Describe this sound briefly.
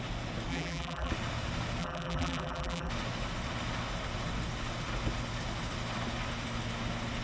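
Heavy construction machinery at the barge site running with a steady low drone, a noise the angler likens to cement being poured into a big barrel.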